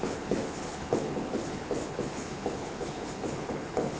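Plastic stylus tip tapping and scratching on an interactive touchscreen board as words are written, a few faint, irregular taps a second.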